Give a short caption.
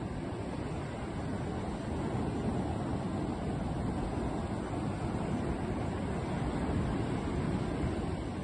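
Ocean surf breaking and washing up a sandy beach: a steady rush of waves.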